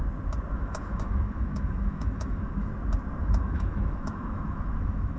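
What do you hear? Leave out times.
Light, sharp clicks at an uneven pace, like typing.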